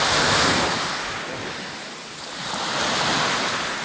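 Small sea waves breaking and washing up a pebble beach, surging twice: right at the start and again about three seconds in.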